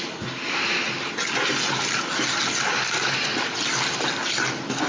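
Metal spoon stirring a wet, runny batter in a stainless steel bowl, with soft squelching and small irregular clicks of the spoon against the bowl, as a heap of dry cassava starch is worked in to thicken it.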